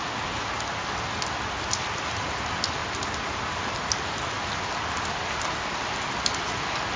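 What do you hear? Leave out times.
Steady rain falling on leaves: a dense, even hiss with scattered sharp drop ticks here and there.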